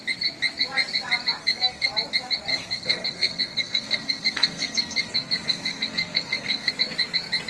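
An animal calling on and on in a steady run of short, high, evenly spaced notes, about six a second.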